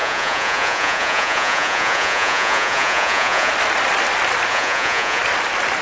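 Live audience applauding steadily at the end of a stand-up comedy routine.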